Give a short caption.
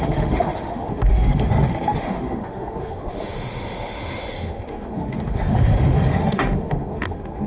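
Scuba breathing heard underwater through a regulator.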